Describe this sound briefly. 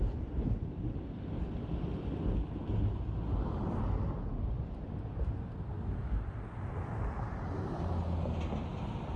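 Heritage streetcar running on street track, heard from on board: a steady low rumble of wheels and running gear with traffic noise around it.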